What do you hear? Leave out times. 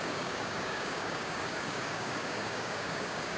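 Waterfall close up: a steady, unbroken rush of falling water.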